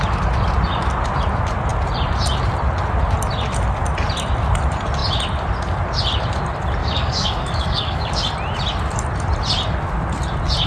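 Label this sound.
horse hooves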